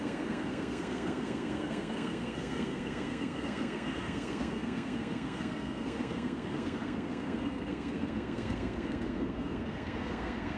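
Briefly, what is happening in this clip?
New York City subway train running through the station on steel rails, a loud steady rumble and clatter of wheels with a faint high whine.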